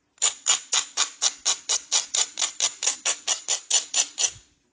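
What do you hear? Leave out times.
Flint knapping on heat-treated chert.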